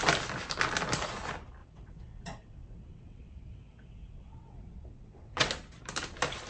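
Crinkling and rustling, as of plastic food packaging being handled, in two bursts: one of about a second and a half near the start and a spell of quick strokes near the end, with a single click between them.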